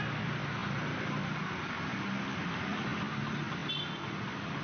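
Large coach bus's diesel engine idling steadily, heard up close beside the bus body.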